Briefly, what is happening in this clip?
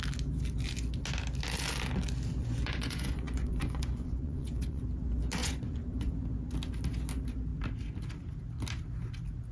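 Small cardboard game tokens being dropped and spread by hand on a wooden table.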